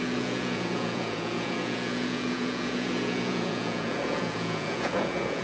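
Montgomery Ward SP8804 upright vacuum cleaner, a Eureka-built machine, running steadily as it is pushed over carpet: a constant motor hum with its suction airflow.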